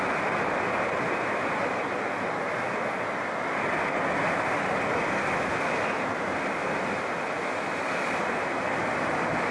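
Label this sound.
ocean waves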